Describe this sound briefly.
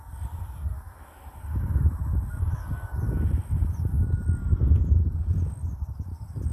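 Garbled, distorted ghost-hunting session audio.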